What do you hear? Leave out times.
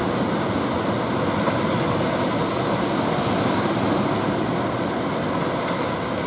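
A wooden fishing boat's engine running steadily as it heads in through rough surf, mixed with the rush of breaking waves and wind.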